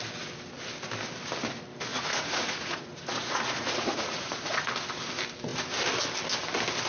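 Plastic bubble wrap crinkling and rustling as it is handled and wrapped around a glass bowl, with irregular crackles that grow busier near the end.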